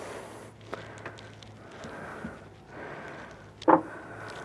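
A large rock is handled and lowered into a dry aquarium, then scraped and bedded into the gravel substrate, in several rustling, gritty patches. A short, sharp knock comes about four seconds in as the rock is set down.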